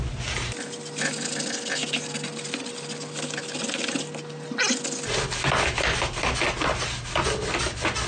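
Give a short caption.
Wet magic eraser scrubbing a vinyl door panel in short rubbing strokes.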